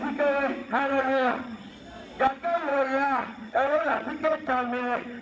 Unnamed Road, Kpando, Ghana - Church of ARS
Church of ARS in Kpando
14 August, ~18:00